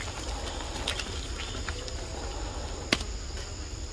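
Steady, high-pitched insect chorus in forest. A few faint clicks come about a second in, and one sharp click just after three seconds.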